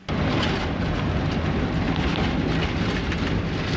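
Cab noise of a 28 ft Class C motorhome driving on a bumpy dirt road: a steady rumble of the engine, tyres and body that begins abruptly just after the start.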